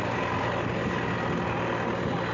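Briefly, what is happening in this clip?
Remote-control toy backhoe loader running, with a steady engine-like hum and brief louder swells as the loader arm moves and lifts its bucket of soil.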